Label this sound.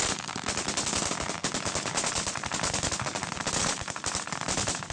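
gunfire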